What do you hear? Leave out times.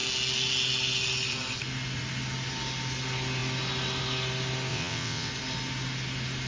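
WFL Millturn CNC machine milling steel.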